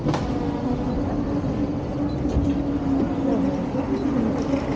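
Steady hum of a passenger train standing at the platform, with faint voices murmuring around it and a sharp click just after the start.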